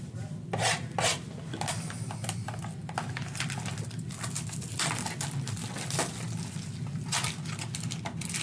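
Plastic wrap being torn off a box of trading cards and crumpled by hand, crinkling in irregular bursts.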